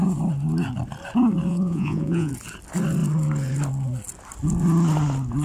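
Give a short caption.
Wire fox terriers growling in play while tugging on a stick between them.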